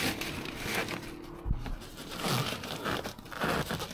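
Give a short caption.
Nylon fabric of a folded dog back-seat extender rustling and crinkling as it is handled and pushed into its nylon carry bag.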